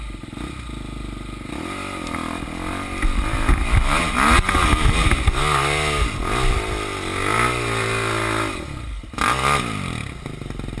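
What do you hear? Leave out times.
Enduro motorcycle engine ridden slowly over rough forest ground, the revs rising and falling with the throttle. Short knocks and clattering run throughout.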